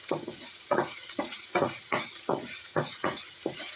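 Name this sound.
frying pan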